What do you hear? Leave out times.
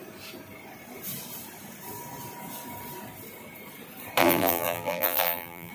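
Wire straightening and cutting machine running steadily.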